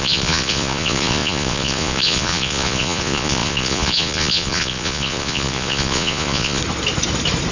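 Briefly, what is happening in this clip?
Massey Ferguson 35 petrol/TVO tractor's four-cylinder engine idling steadily.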